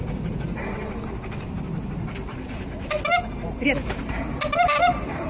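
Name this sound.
dog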